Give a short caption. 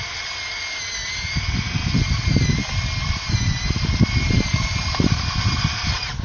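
Electric drive motors of a radio-controlled Bruder Cat D5 model bulldozer whining steadily with a slight waver as it pushes dirt.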